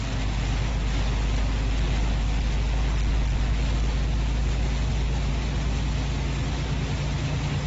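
Semi-truck's diesel engine running steadily at low freeway speed, heard from inside the cab as a deep rumble that grows louder about half a second in. Over it is an even hiss of heavy thunderstorm rain on the windshield and the wet road.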